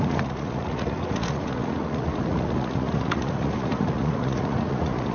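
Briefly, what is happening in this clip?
Steady road and engine noise inside a car cabin while driving on the highway, with scattered light ticks.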